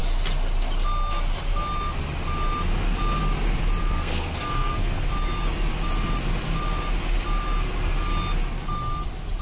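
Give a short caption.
Heavy truck's diesel engine running with a reversing beeper sounding steadily.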